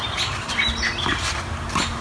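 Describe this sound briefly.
Tennis ball struck by a racket and bouncing on a hard court.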